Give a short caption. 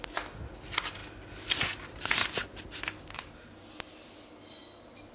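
Rustling of clothing and skin on a foam exercise mat as two people shift position during an assisted stretch.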